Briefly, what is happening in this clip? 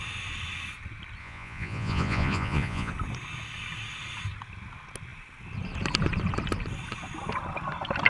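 Scuba regulator breathing heard underwater.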